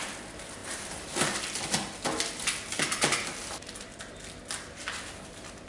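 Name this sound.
plastic wrap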